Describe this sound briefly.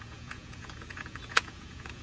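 Scattered metallic clicks and taps of small bolts and a ratchet as the ignition-coil hold-down bolts are put back in on a Honda CR-V engine, over a steady low hum.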